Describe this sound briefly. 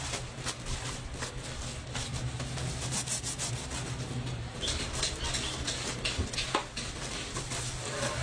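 Kitchen handling sounds: scattered clicks, taps and scrapes of gloved hands moving breaded fried buns on metal trays, over a steady low hum.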